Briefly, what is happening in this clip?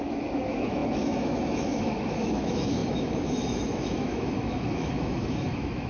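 Vancouver SkyTrain Mark III train pulling into the platform: the rumble of its wheels on the track builds as the cars slide past.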